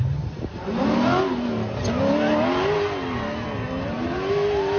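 Ultra4 off-road buggy's engine revving hard under load as it claws up a steep dirt bank, the revs rising and falling over and over.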